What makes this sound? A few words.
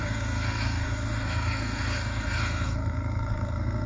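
airbrush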